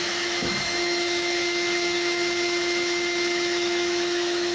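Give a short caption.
Vacuum cleaner sucking soot out of a flue's cleanout hatch through its hose.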